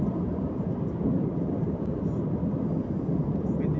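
Steady low rumble of a car being driven at road speed, engine and tyre noise heard from inside the cabin.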